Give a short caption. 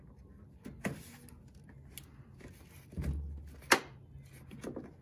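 Hand tools clicking and knocking in a car's engine bay as a screwdriver pries a retaining clip aside by the plastic coolant tank. Scattered sharp clicks.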